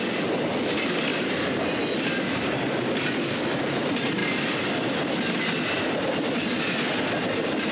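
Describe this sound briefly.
Norfolk Southern double-stack intermodal freight cars rolling past close by.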